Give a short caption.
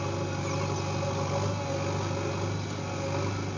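Diesel engine of a JCB backhoe loader running steadily while its backhoe arm digs earth.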